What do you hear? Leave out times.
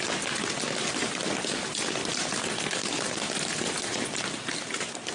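Crowd of people running.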